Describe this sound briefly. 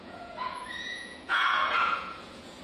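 Poodle puppies yipping and barking during play: about ten short, high-pitched yaps coming in bunches.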